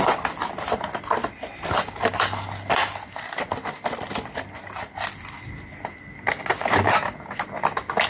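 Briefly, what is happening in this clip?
Hot Wheels Monster Trucks plastic blister pack and card backing being handled and torn open by hand.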